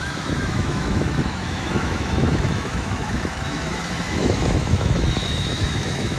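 Steady outdoor background noise with a low rumble and a low engine-like hum that fades in and out.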